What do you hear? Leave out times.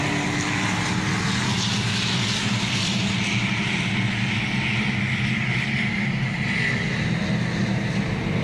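Street stock race cars' engines running as the pack laps a dirt oval, over a steady low hum, with rising and falling engine pitch now and then.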